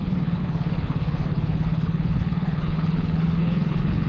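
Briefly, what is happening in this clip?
Town-centre road traffic with a double-decker bus engine running close by.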